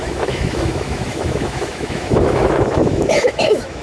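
Wind buffeting the microphone over the steady low rumble of a moving open-top tour bus, heard from its upper deck; the noise swells louder over the second half.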